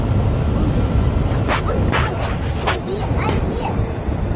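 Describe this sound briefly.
A child's faint voice and a few sharp knocks over outdoor background noise.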